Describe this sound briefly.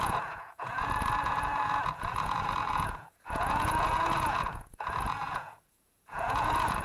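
Toy RC truck's electric motor and gears whining as it drives across the floor in a series of throttle bursts, the pitch rising and falling with speed.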